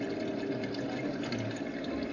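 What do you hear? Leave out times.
Reef aquarium's water circulation: a steady sound of running, trickling water that goes on without a break.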